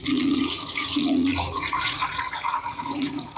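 Hot spiced green-tea decoction (kahwa) pouring from a pot through a metal mesh strainer into a tray, splashing and trickling. It starts about half a second in, is loudest just after, and eases to a thinner trickle toward the end.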